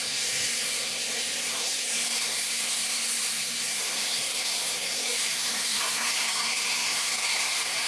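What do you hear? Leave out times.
Electric angle grinder with an abrasive disc stripping old paint and rust from an electric motor's metal housing and end cover: a steady motor whine under a rubbing hiss.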